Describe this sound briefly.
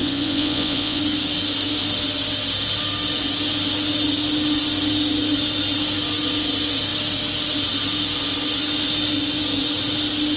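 Mazak HCR5000 five-axis machining centre milling an aluminium part with a 10 mm barrel end mill, its spindle turning at 18,000 rpm. It cuts steadily at one pitch: a strong hum with high whines above it, unchanging throughout.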